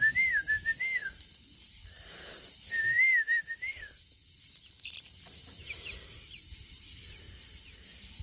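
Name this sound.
whistling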